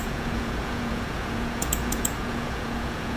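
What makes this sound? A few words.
computer fan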